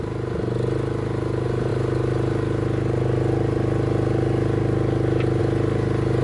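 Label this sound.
welder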